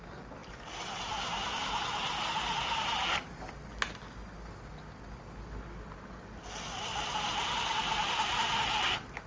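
Ryobi Kyocera BID10XR cordless impact driver driving two screws into plywood without pilot holes. Each run hammers for about two and a half seconds and cuts off suddenly as the screw seats, with a single short click between them.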